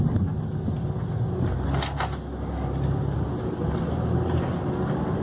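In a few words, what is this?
car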